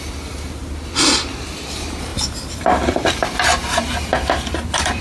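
Sliding bevel being handled on an MDF board: light, irregular clicks and taps as its steel blade is swung and set against the stock, starting about halfway through, after a brief soft rustle.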